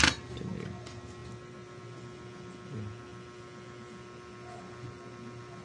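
A single sharp click about a third of half a second in, from handling the opened mini sewing machine's needle-and-hook mechanism. After it comes a faint, steady electrical hum.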